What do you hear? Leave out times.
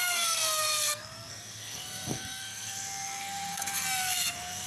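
Handheld rotary tool with a small abrasive disc grinding a rusty steel rivet head: a high whine that sags in pitch and recovers, stopping and starting several times.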